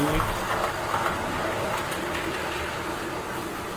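Model train with heavily loaded wagons running along the track out of sight, a steady running noise of wheels on rails that slowly fades as it moves away.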